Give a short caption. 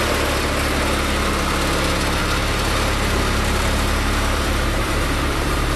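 A 2011 Ford Fiesta's 1.6-litre four-cylinder engine idling steadily.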